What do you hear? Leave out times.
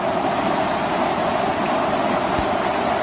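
River water rushing steadily over a low weir, the constant noise of churning white water.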